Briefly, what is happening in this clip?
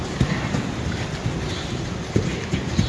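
Friesian horses walking on arena sand: irregular, fairly faint hoof falls.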